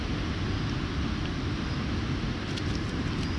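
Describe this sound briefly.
Steady low rushing roar of water pouring down a dam spillway, with a few light clicks.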